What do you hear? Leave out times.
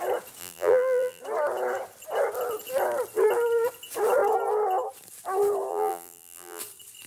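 A pack of Basset Bleu de Gascogne hounds giving tongue, the typical baying of scent hounds working a line.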